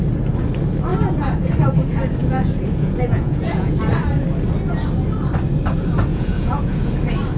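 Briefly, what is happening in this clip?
Steady low rumble of a class 171 Turbostar diesel multiple unit running at speed, heard from inside the carriage, with indistinct voices talking over it.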